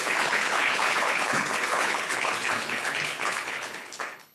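Audience applauding, thinning out near the end and then cut off.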